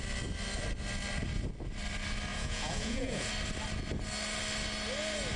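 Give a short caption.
Nitro-engined radio-controlled model helicopter running steadily, its glow engine and rotors holding a near-constant pitch.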